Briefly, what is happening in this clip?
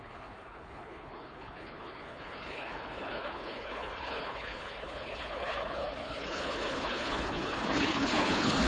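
Airbus A300-600 freighter's twin jet engines at take-off power as the aircraft climbs out overhead.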